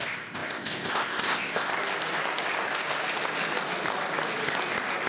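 Audience applause: many people clapping, starting a moment in and quickly filling out into steady clapping that carries on.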